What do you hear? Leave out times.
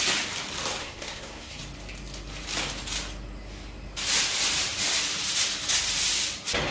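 Kitchen handling sounds: parchment paper and aluminium foil crinkling, with knocks and clatter from the oven's wire rack and door.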